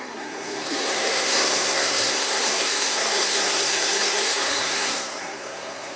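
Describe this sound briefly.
Festool plunge-cut circular saw with dust extraction attached.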